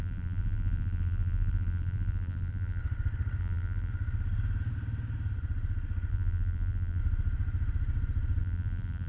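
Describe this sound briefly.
ATV engine running steadily at low trail speed, a constant low rumble with a steady high whine over it. A few knocks and clatters come through as the machine crawls over rocks.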